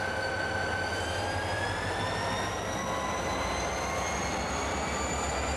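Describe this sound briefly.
Illinois Central diesel-electric locomotive's engine running at a steady low throttle with a high whine.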